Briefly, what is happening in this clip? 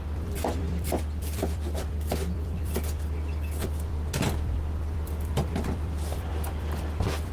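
A chef's knife slicing a yellow bell pepper into strips on a plastic cutting board: irregular, spaced knocks of the blade against the board.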